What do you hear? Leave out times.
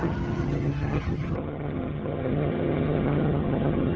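Wltoys WL916 brushless RC speedboat running fast across the water, its motor whine rising and falling with the throttle over the rush of spray.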